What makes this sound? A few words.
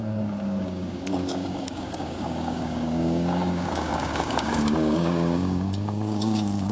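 car engine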